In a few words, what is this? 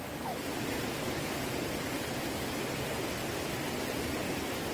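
rushing noise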